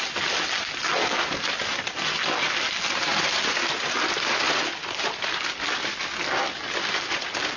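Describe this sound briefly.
Plastic packaging, a duct-taped bubble mailer and plastic wrap, crinkling and rustling as it is handled and pulled open by hand, with a few brief pauses.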